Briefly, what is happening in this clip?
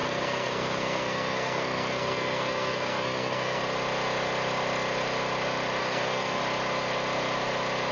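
Heavy diesel engine of a heavy-haulage rig running steadily under load as the multi-axle trailer moves.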